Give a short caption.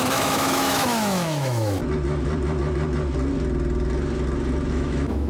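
Naturally aspirated Honda Civic drag car's engine at full volume.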